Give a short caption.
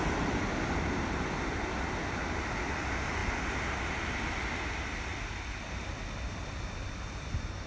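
Outdoor ambient noise.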